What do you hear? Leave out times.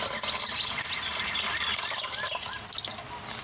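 Light crinkling of a plastic pouch.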